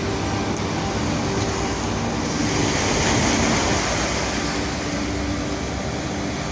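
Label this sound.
sea waves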